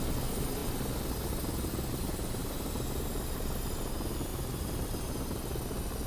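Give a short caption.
Steady helicopter noise: a low rotor drone with a thin, high turbine whine above it.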